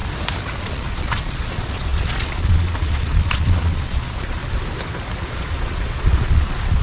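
Steady rain with a few sharp drops ticking close by, and wind gusting against the microphone, swelling into a low rumble about two and a half seconds in and again near the end.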